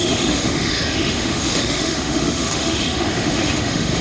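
Steady low rumbling roar of the stove burner under an iron wok, where lumps of jaggery are boiling down in water.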